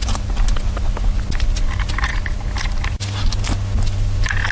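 Small irregular clicks and rattles of hard plastic parts and micro servos being handled and fitted together, over a steady low hum that gets louder about three seconds in.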